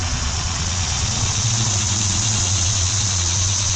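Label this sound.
engine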